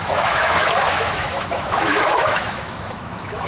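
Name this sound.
water lapping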